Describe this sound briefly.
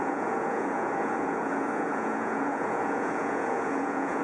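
New York City Subway trains in an underground station.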